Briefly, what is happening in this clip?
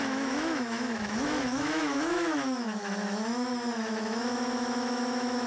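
6-inch FPV quadcopter's brushless motors and propellers whining, the pitch rising and falling again and again with the throttle.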